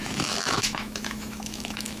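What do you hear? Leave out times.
Plastic wrapping crinkling and rustling as it is handled, with a few sharper tearing sounds.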